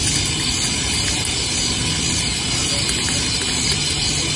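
Steady outdoor background hiss on a summer evening, with a low rumble and a few faint ticks; no distinct event stands out.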